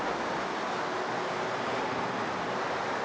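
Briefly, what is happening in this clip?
Forrest Model 230 vertical bandsaw running with its 3/4-inch scallop-edge knife blade at about 3,000 feet per minute: a steady, loud rushing noise.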